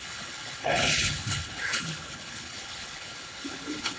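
Spatula stirring marinated chicken pieces into the frying masala in a pan. About a second in there is a sudden loud burst of sizzling and scraping that dies away quickly, then quieter stirring with a couple of light clicks of the spatula against the pan near the end.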